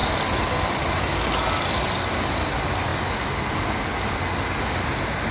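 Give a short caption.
Steady hiss of light rain in the forest.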